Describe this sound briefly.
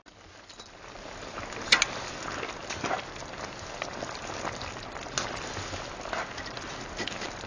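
Steady noisy hiss with scattered light clinks and taps of a metal ladle, bowls and chopsticks as hotpot udon is served and eaten.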